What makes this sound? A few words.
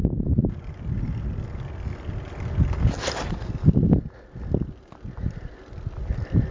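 cricket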